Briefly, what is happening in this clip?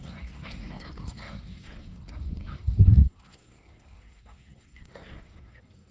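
Weimaraner puppy whimpering softly.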